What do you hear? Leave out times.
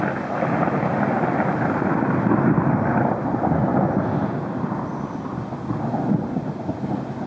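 Thunderstorm.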